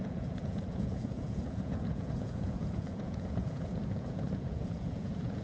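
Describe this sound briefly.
Strong wind buffeting the microphone in a steady low rumble, with loose trousers flapping in the wind.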